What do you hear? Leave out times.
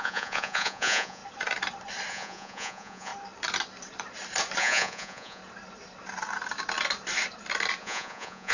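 Scissors snipping through cardstock, cutting slits along scored lines: several short runs of snips with quiet pauses between them.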